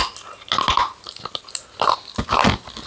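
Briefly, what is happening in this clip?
Close-miked eating: a person biting and chewing crunchy food, with irregular sharp crunches.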